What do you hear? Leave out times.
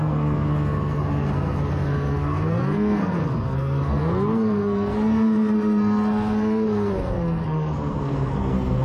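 Ski-Doo snowmobile engine running at speed, its pitch rising and falling as the throttle is opened and eased off.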